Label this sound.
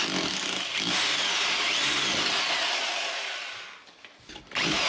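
hammer drill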